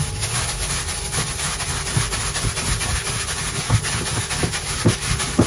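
A hand in a plastic glove kneading minced meat with parsley, onion and spices in a stainless steel bowl: soft squishing and rubbing, with a few sharper thuds in the last second or so.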